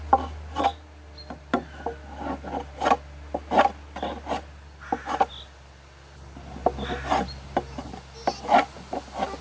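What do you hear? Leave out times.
Hand saw cutting a wooden board.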